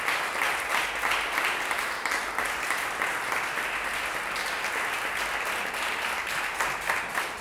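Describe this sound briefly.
Audience applauding.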